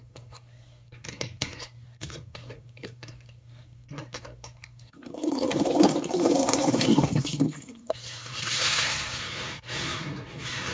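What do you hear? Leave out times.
Wet cleaning sponges squeezed and squished in thick soapy foam, with small crackles and wet squelches.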